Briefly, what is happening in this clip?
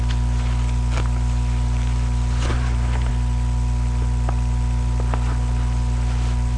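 Steady electrical hum made of several fixed low tones, with faint scattered ticks over it.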